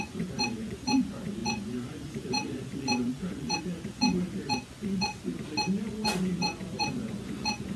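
RadioShack 12-262 weather alert radio giving a short, high key beep with each button press as its keys are pressed over and over, about two to three beeps a second, unevenly spaced.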